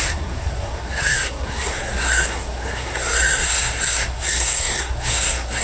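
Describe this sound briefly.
Radio-controlled scale crawler truck's small electric motor and gears whining in stop-start throttle bursts, the pitch rising and falling with each burst.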